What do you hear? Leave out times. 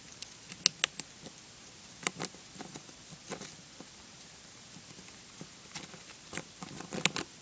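Dwarf hamster chewing a shelled peanut: an irregular run of many small, sharp crunching clicks.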